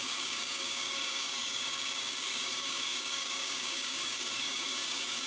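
Countertop blender running steadily, puréeing chunks of boiled squash into a smooth purée.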